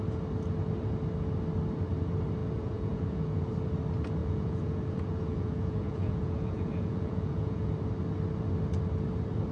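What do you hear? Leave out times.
Steady cabin noise inside an Embraer ERJ-170 in flight: the rumble of its GE CF34-8E turbofans and rushing airflow, with a constant hum running through it. A few faint clicks come through now and then.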